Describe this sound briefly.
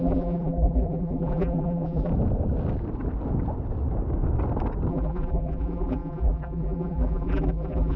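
Wind rumbling across the camera microphone during a fast mountain-bike descent, with scattered clicks and rattles from the bike over the rough trail.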